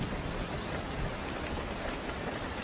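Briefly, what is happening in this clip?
Steady rain falling, with low rolls of thunder.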